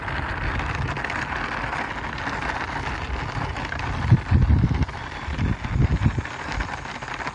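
Plastic wheels of a toy double-decker bus rolling and grinding along a rough concrete wall top as it is pushed by hand, a steady gritty rattle. Low bumps come in the second half.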